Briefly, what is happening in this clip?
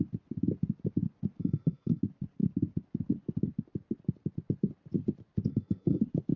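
Feral horse hooves galloping, a rapid uneven run of dull hoofbeats.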